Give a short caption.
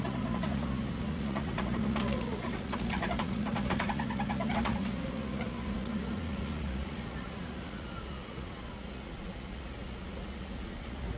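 Inside an MAN NÜ283 diesel bus on the move.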